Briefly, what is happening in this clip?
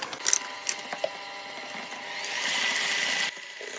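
Electric hand mixer running, its wire beaters whipping eggs and sugar in a plastic bowl.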